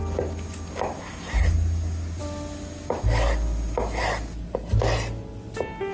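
Santoku knife dicing a tomato on a wooden cutting board: separate chops, each ending in a sharp knock of the blade on the board, coming irregularly about once a second.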